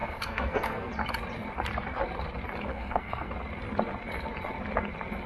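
Ride noise from an electric fat-tyre bike on a rough trail: a steady rumble with many irregular clicks and rattles.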